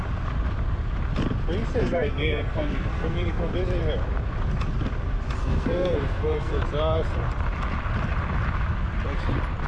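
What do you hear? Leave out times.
Wind rushing over the microphone of a moving e-bike, a steady low rumble mixed with tyre noise on a dirt and gravel trail.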